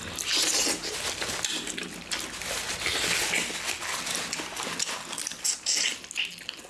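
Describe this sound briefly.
Wet eating sounds of fufu and okra stew with goat meat eaten by hand: chewing, lip-smacking and squelching, a rapid irregular run of short wet clicks and smacks.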